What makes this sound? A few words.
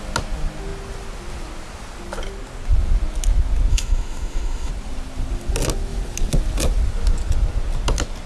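knife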